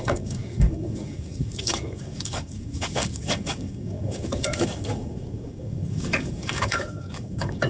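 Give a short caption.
Scattered light metallic clicks and knocks of an old brake pad worked against a Toyota Tundra's four-piston front brake caliper as the pistons are pushed back in.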